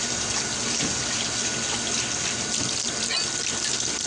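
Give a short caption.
Water from a garden hose running and splashing over fish being rinsed on a cutting board and into a basin.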